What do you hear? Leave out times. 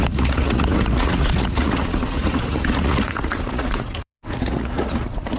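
Mountain bike rolling over a dirt trail: a steady tyre and wind noise full of small knocks and rattles from the bike over rough ground.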